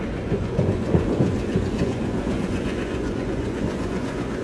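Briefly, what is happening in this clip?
Horn of an ALCO WDG3a diesel locomotive sounding two blasts of several notes at once.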